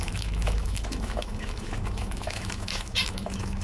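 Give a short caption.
Zebra finches calling in short bursts of notes while they peck at seed, with many small clicks of husks being cracked.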